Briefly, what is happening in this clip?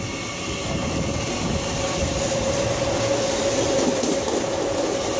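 New CPTM Line 7 electric multiple-unit commuter train passing close along the platform: loud rolling wheels on rail with a steady whine that slowly rises a little in pitch.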